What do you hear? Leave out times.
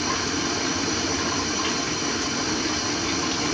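Steady, even hiss of a gas burner on a medium flame under a covered pot of rice and water that is heating but not yet boiling.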